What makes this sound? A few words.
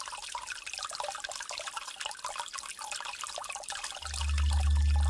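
water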